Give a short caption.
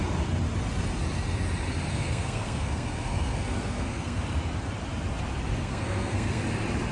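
Street traffic ambience.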